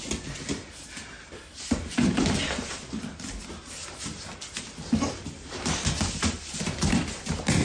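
Two grapplers in gis struggling for a takedown on foam mats: bare feet stamping and shuffling, bodies and grips thudding together, with effortful grunts and breaths. The thuds come irregularly, and a heavy thump near the end is the loudest.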